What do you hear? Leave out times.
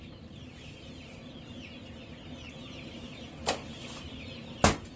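Many chicks peeping in brooder cages, with litter being scraped on a brooder's droppings tray. Sharp knocks stand out above the peeping.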